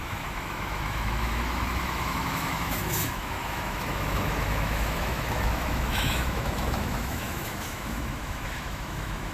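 Scania tipper truck's diesel engine and tyres going past close by and pulling away, the low rumble swelling to its loudest as the truck passes. A brief hiss of air comes about six seconds in.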